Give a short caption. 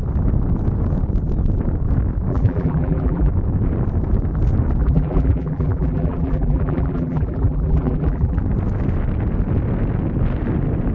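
Wind buffeting the camera microphone: a loud, steady low rumble throughout.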